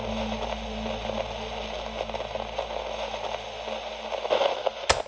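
Crackling radio-style static with a faint low hum, a glitch noise effect. A sharp click comes about five seconds in, and the static cuts off right after.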